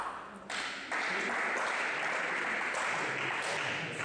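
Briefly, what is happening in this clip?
Table tennis rallies: the celluloid ball clicks sharply off bats and table in quick, irregular exchanges.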